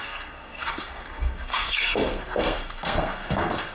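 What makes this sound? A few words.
footsteps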